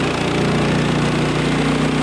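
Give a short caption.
Chainsaw running steadily at high revs under load as it rip-cuts a log lengthwise in a chainsaw mill, its pitch wavering briefly a couple of times.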